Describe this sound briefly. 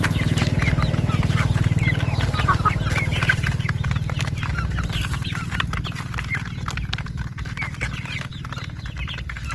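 A flock of young chickens clucking while pecking grain from a metal pan, with many quick, irregular clicks of beaks on the feed and pan.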